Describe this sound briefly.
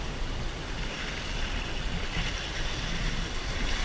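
Wind buffeting the microphone in an uneven low rumble, over a steady hiss of water rushing along a sailboat's hull as it sails under spinnaker.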